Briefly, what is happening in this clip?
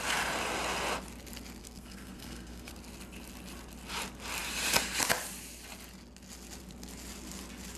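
Crinkling and rustling of handled packaging.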